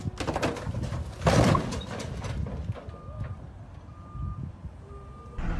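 A tall stack of bagged load topples from a forklift onto a utility trailer with a crash and clatter, loudest about one and a half seconds in. Then a reversing alarm beeps three times, about once a second.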